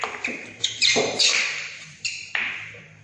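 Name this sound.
monkey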